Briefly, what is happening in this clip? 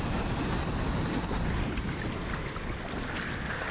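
Big waves breaking on an offshore reef, a heavy rushing wash of whitewater with wind buffeting the microphone.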